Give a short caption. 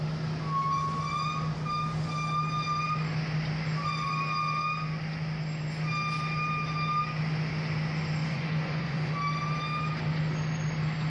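Heavy truck's engine running with a steady low drone, heard from inside the cab.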